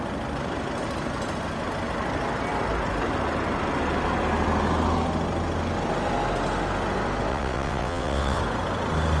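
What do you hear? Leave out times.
Outdoor traffic noise: a low vehicle engine hum that comes and goes and shifts in pitch.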